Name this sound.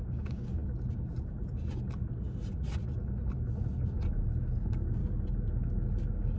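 car interior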